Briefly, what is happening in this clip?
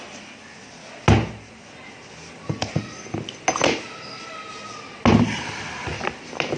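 A thermos flask and a glass mug being handled on a table while hot water is poured: a series of sharp knocks and clinks.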